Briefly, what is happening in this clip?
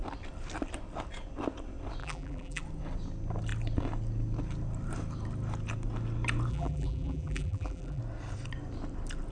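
A person chewing and biting a mouthful of dry rice noodles close to the microphone.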